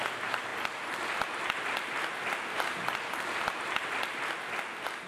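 Audience applauding, a dense crowd of clapping hands that fades out near the end.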